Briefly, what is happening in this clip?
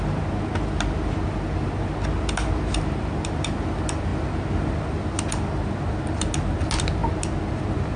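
Scattered, irregular small clicks and taps of fingers pressing and smoothing grip tape onto the plastic shell of a Razer Viper Mini gaming mouse, over a faint steady hum.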